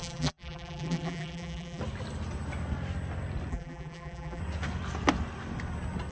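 Steady low drone of a fishing boat's engine running, with one sharp knock about five seconds in. The sound cuts out for an instant about half a second in.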